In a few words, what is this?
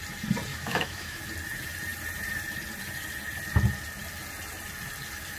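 water tap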